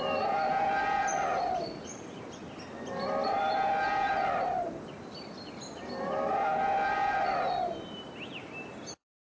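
Elephant trumpeting three times, each call about two seconds long, with short bird chirps faintly in the background. The sound stops about a second before the end.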